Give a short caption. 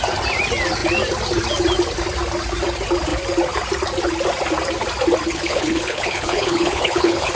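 Steady trickling, water-like ambience with a fine crackling texture, and a few faint, short bird-like chirps now and then.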